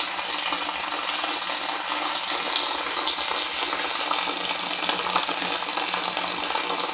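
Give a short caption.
Mini-pump-driven plastic-bottle fountain running, its thin jets of water splashing steadily back into the basin.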